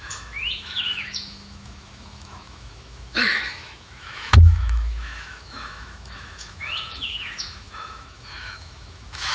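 A heavy odd-object weight dropped onto the forest floor with one loud, deep thump between power-clean reps, with a short sharp exhale about a second before it. Birds chirp in the background with quick rising calls twice.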